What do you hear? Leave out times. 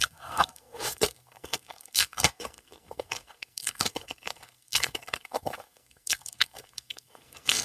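Close-miked chewing of cheesy instant ramen noodles: irregular wet clicks and short crunchy bursts, with chopsticks working the noodles in the pan.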